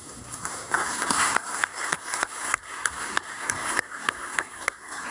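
Applause in a hall, with a run of about a dozen sharp, evenly spaced cracks over it, about three a second, that stop near the end.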